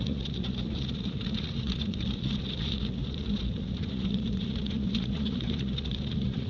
Hlevnik, Dobrovo v Brdih, Slovenia - Bees Recordings in the Beehive Through The Metal Net with Contact Microphone
Bees Recordings Through The Metal Net in the Beehive with Magnetic Contact Microphone.
Magnetic Contact Microphone (Monkey Sound)
Handheld Recorder TASCAM DR100-MKIII
Bees that day were quite irritated also because of the bad weather, which it was on the way.